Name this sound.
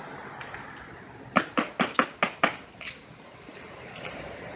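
clicks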